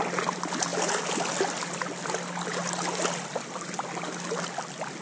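Sea water washing and trickling around rocks, with scattered small clicks and a steady low hum underneath.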